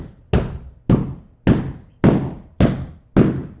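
A steady series of about eight evenly spaced knocks or thuds, a little under two a second, each hit dying away quickly.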